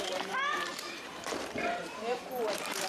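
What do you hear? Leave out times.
Several people's voices talking and calling out.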